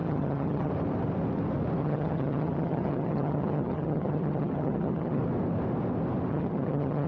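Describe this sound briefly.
Radical race car heard from on board at speed: a steady, loud rush of wind and road noise with the engine note faintly under it, shifting in pitch.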